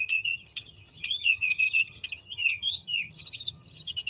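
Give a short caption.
Hill blue flycatcher (tledekan gunung) singing continuously: quick, varied phrases of high whistles and fast trills, broken by a few short pauses.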